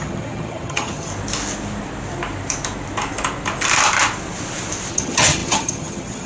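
Relays clicking inside the RudiStor RP2000 vacuum-tube headphone amplifier during its start-up check: scattered light clicks, a louder cluster of clicks a little past halfway and a sharp click about five seconds in, over a faint low hum.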